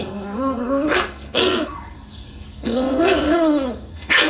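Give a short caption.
Rottweiler puppy about 40 days old barking and growling at being rubbed dry in a towel after a bath.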